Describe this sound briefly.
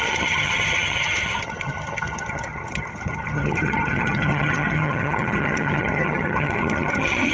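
Scuba diver breathing through a regulator underwater: a hiss on each inhale.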